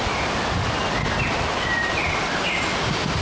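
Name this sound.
outdoor ambience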